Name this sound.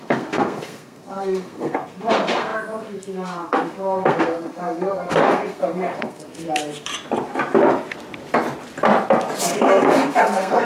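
wooden toy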